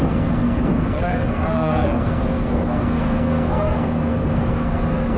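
Motorboat engine running steadily under way, a loud, unbroken low drone.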